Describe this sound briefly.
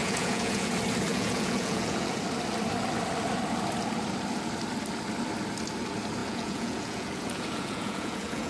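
Large pot of chicken gravy boiling with a steady bubbling rush.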